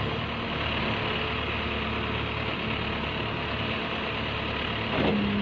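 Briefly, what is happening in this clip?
JCB backhoe loader's diesel engine idling steadily.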